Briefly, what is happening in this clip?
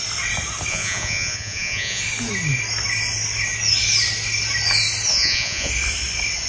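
Jungle night-chorus ambience of insects, frogs and birds. A high chirp pulses steadily throughout.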